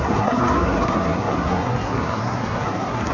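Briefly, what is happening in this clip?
Steady outdoor background hiss, an even rushing noise with no distinct events.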